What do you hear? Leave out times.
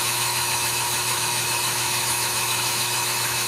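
Steady machine hum with a few thin whining tones above it, unchanging in level and pitch throughout.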